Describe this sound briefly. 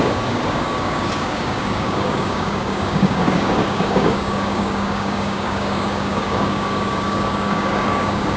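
Tobu 8000 series electric train running between stations, heard inside motor car MoHa 8270: a steady hum over continuous wheel-and-rail noise.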